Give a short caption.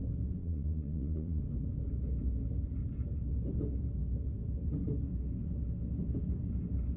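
Steady low rumble heard inside the passenger cabin of a KTX-Sancheon train running along the track, with faint knocks now and then.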